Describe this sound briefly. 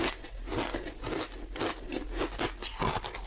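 A mouthful of matcha shaved ice being chewed, a rapid run of crisp crackling crunches.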